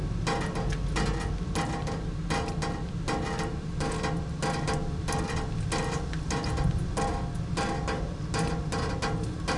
Slomškov trg, Maribor - fountain, wind on water
minimalistic fountain with one water stream